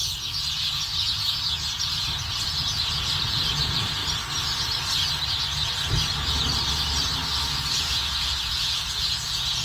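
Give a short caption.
Birds chirping steadily over a low rumble.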